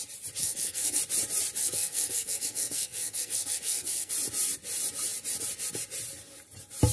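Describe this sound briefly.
Microfiber dish cloth scrubbing a frying pan and its glass lid with cleaning paste: quick, steady rubbing strokes with a hissy scrape, broken by a few sharp knocks.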